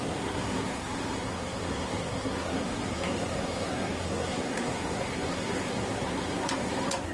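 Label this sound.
range hood fan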